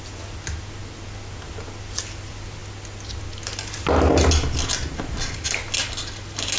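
A single sudden clunk about three and a half seconds in, fading within about half a second, followed by a few faint clicks, over a low steady hum.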